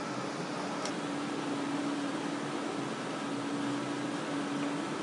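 Steady street background noise: a constant low mechanical hum over an even hiss, with no distinct events.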